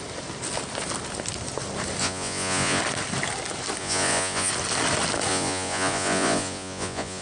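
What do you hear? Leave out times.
Lumps of charcoal crunching and clicking as gloved hands scrape and pack them around a plastic-wrapped turkey, with crinkling from the wrapping.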